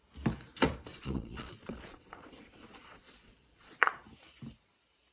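A pair of sneakers being handled and set down on their cardboard box: a few soft knocks and rustles, the sharpest about four seconds in.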